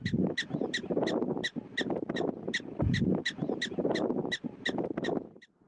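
Black-tailed prairie dog giving a run of short, high alarm barks, about four a second, that stop abruptly about five seconds in.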